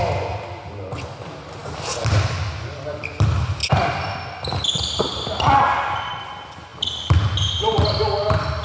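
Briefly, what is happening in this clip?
A basketball being dribbled and bouncing on a hard court in repeated thuds, with players' voices calling out over it.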